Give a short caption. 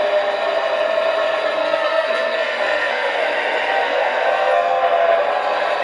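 Sound of an EMD GP9 diesel locomotive from the model's LokSound decoder speaker.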